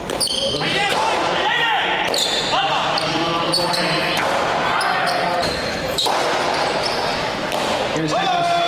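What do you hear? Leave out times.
Jai alai pelota striking the fronton wall and cestas.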